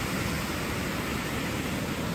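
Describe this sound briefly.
Water rushing steadily down a man-made waterfall of stepped rock ledges: an even, unbroken rush with no change in level.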